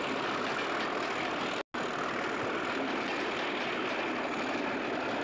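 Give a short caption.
English Electric Class 37 diesel locomotive, with a V12 engine, pulling away hard under power.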